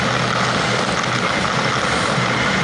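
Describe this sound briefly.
Bus running along a highway, heard from inside the cab: a steady drone of engine and road noise.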